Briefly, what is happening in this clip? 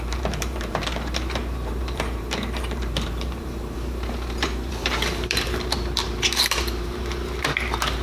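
Small metallic clicks and taps of a hand screwdriver backing screws out of an old deadbolt and doorknob set.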